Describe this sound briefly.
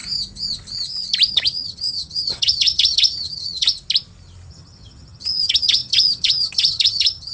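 Bar-winged prinia (ciblek) calling.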